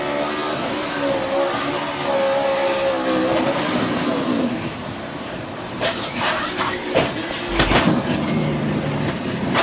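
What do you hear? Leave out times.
On-board audio of a NASCAR Cup stock car's V8 running at speed in the pack, its note bending and falling away as the car is hit in the right rear.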